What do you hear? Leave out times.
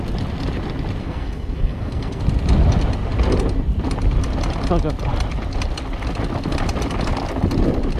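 Mountain bike riding fast down a loose dirt trail, heard from a handlebar or helmet camera: dense rushing noise of wind on the microphone, tyres on gravel and the bike rattling over bumps.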